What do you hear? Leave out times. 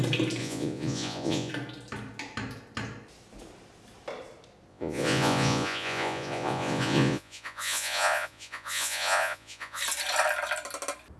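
Thick, creamy liquid poured from a plastic canister into a metal milk can, splashing and gushing: a long pour.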